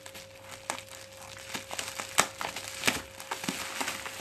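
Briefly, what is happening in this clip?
Scissors cutting through a plastic mailer bag wrapped in packing tape: the plastic crinkles and rustles, with sharp snips and clicks scattered throughout.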